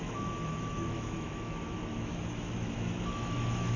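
KRL Commuter Line electric train moving slowly along a station platform: a steady rumble of wheels and motors with a low hum, and a thin high whine that comes in twice, about a third of a second in and again about three seconds in.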